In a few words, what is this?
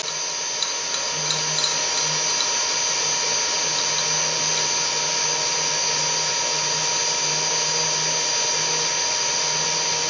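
milling machine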